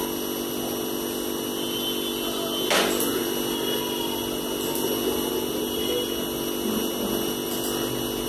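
Steady electrical mains hum, with a single sharp click about two and a half seconds in.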